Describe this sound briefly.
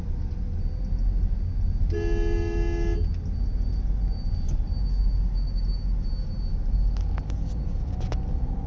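Steady low rumble of road and engine noise inside a car moving through city traffic.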